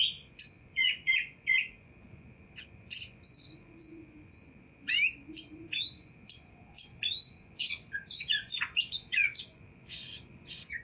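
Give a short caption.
Oriental magpie-robin (kacer) singing: a long run of fast, varied whistles and sharp chirps.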